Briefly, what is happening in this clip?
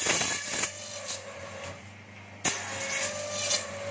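Bamboo satay-skewer slicer-planer machine running.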